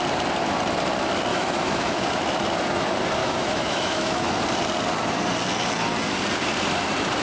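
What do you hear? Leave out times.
Many small two-stroke moped engines running together, with pitches rising and falling as they are revved.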